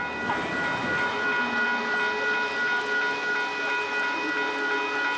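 Union Pacific 4014 'Big Boy' steam locomotive's whistle blowing as it approaches: one long, unbroken chord of several steady tones.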